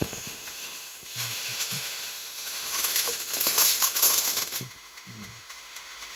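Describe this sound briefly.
Motorised Thomas & Friends toy engines and cars clattering and rattling, hard plastic knocking on plastic, as they shove against each other and tumble off the track onto a heap of other toy trains.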